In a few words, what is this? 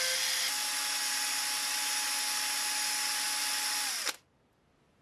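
power drill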